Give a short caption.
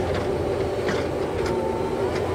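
JCB 3DX Super backhoe loader's four-cylinder diesel engine running under load as the backhoe arm works a large log.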